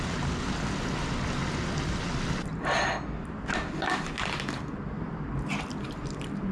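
Sauce being handled in the kitchen: a steady hiss for about three seconds, then a series of clinks and wet squelches, as of thick sauce being scooped or poured from a jar.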